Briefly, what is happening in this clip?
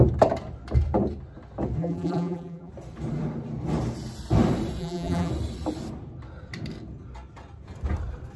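Fiberglass insulation batt being stuffed and pressed around a foil-wrapped sheet-metal duct: irregular rustling and scraping, with a few knocks.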